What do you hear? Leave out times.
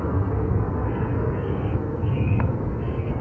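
Steady low rumble of distant airport traffic.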